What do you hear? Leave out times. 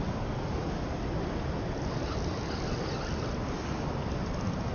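Steady rushing noise of wind buffeting the microphone over fast-flowing river water, strongest in the low end.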